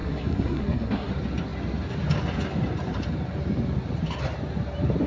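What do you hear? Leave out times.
Kobelco hydraulic excavator running, its diesel engine giving a steady low drone as it swings and raises its boom, with a few light clicks and clanks along the way.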